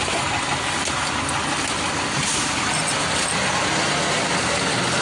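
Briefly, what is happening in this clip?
Steady noise inside a car's cabin, a low rumble with a hiss over it, with a few light clicks and knocks.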